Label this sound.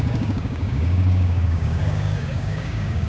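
car engine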